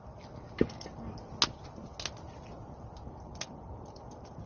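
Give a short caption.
Campfire of burning wood crackling in a fire stand.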